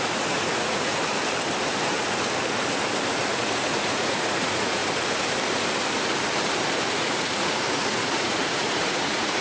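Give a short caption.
Waterfall in heavy flow: a loud, steady rush of falling water.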